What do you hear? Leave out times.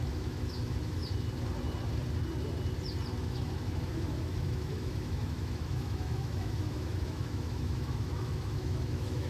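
Steady low rumble of a standing passenger train's diesel engines idling.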